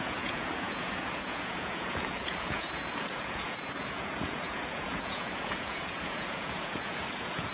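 Small bear bell on a hiker's pack jingling with the walking, a short bright ring about twice a second, over a steady rushing noise and a few footfall thuds.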